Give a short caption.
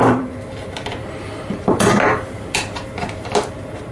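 Small hammer tapping brass bearings home into a model bogie side frame.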